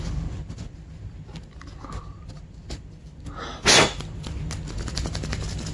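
A person sneezes once, loudly, about three and a half seconds in, with a short intake just before. Around it, faint rustling and small clicks of a rag wiping a metal fitting.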